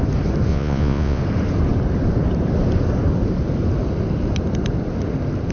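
Wind buffeting the microphone over the steady wash of ocean surf, with a few light clicks about four and a half seconds in.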